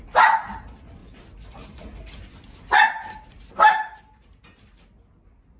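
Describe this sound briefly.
A dog barking, first in a fast run of sharp barks.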